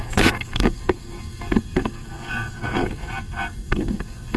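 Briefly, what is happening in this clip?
Wind buffeting an action camera's microphone as a tandem paraglider comes in to land, a steady low rumble. Over it come scattered clicks and rattles from the harness and camera mount.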